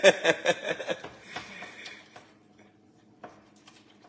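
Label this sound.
whisk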